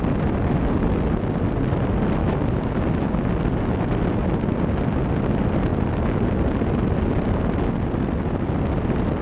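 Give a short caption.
Steady rush of wind over a camera mounted on the tail of a Cessna 340 in flight, mixed with the drone of its twin piston engines during the climb after takeoff.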